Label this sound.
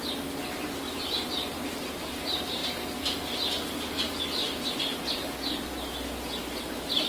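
chirping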